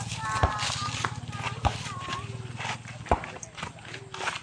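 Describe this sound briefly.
A motorcycle engine passing close by.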